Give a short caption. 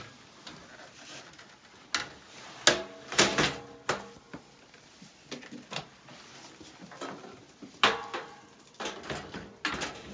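Irregular knocks and clunks of plastic and metal vacuum parts being handled and fitted back together, a few ringing briefly.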